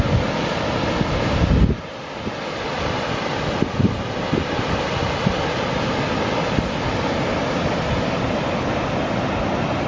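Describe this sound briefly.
Steady rush of a mountain creek's waterfall cascading over granite.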